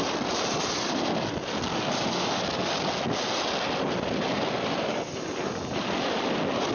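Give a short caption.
Strong storm wind buffeting the microphone over the steady rush of heavy surf breaking on the shore and against the breakwater.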